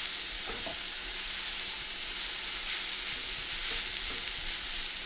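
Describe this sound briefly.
Shredded cabbage and onion sizzling as they brown in a cast iron skillet, a steady frying hiss. A spatula stirs and turns them, scraping faintly against the pan.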